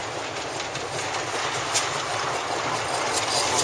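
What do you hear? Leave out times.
Narrow-gauge steam locomotive on the move.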